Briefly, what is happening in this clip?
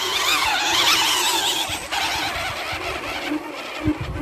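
Electric motors and geared drivetrains of scale RC crawler trucks whining as they crawl over dirt. The pitch wavers up and down with the throttle.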